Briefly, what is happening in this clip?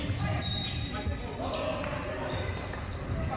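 A basketball game on a hardwood court: the ball bounces and players move while voices shout and call indistinctly, all echoing in a large hall.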